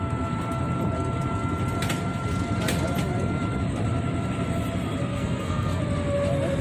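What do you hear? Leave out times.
Auto-rickshaw ride heard from inside the cab: steady engine and road rumble with a high whine. The whine holds level.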